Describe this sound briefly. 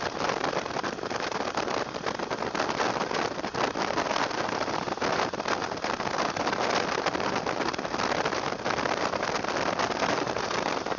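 Steady rush of wind over the microphone of a motorcycle cruising at road speed, mixed with the bike's engine and road noise, with no change in pace.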